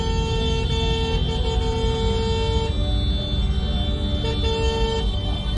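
Dense, slow street traffic: motorcycle and scooter engines running under a held vehicle horn that stops about two and a half seconds in. A second, shorter honk follows near the end.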